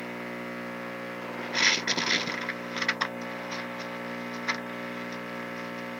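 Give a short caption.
The Gaggia Magenta Plus's vibratory water pump humming steadily as it primes the water circuit through the coffee spout and steam wand during first setup, with a few light clicks.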